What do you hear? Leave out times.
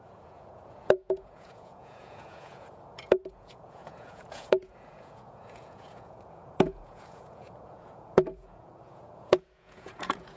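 Hatchet chopping and splitting firewood on a chopping log.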